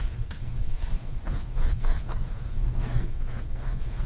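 Paintbrush scrubbing paint onto a canvas bag in short repeated scratchy strokes, several a second.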